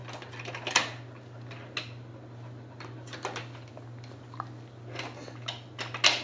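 Wooden toy train pieces clicking and knocking as a toddler handles them: scattered light clicks, the sharpest about a second in and again near the end, over a steady low hum.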